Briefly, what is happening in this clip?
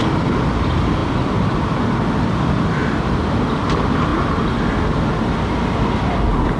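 Steady hum of distant city road traffic, with two faint short ticks.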